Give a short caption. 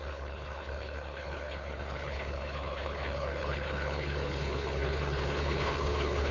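Diesel farm tractor pulling a tillage cultivator through the soil, its engine running steadily under load.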